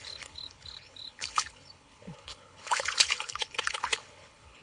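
Hands sloshing and splashing in a shallow muddy pool while groping for fish, with a burst of splashes about three seconds in. A faint high chirp repeats about four times a second in the first second or so.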